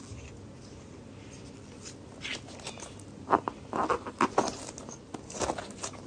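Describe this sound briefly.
Rubber case-opener ball gripping and twisting a watch's stainless-steel screw-on case back to close it.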